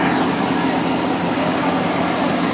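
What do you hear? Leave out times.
Tractor-driven wheat thresher running steadily, its threshing drum and fan making a loud, constant mechanical drone over the Al Ghazi tractor's diesel engine that powers it.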